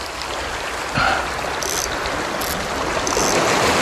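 Small sea waves washing against the bank in a steady rush that swells louder near the end, with a single sharp click about a second in. The water is a little choppy in the wind.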